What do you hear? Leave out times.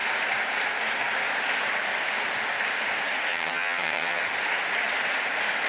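A large audience clapping steadily, a dense, even applause that keeps going throughout.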